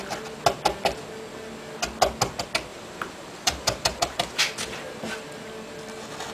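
Hand-pushed carving gouge cutting into a wooden board: short crisp ticks as it slices the fibres, coming in three quick clusters. A faint steady hum runs underneath.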